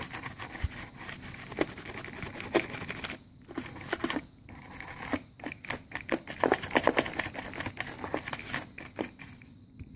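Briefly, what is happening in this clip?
Small computer brush scrubbing over an open laptop keyboard, bristles brushing dirt out from under the removed keys.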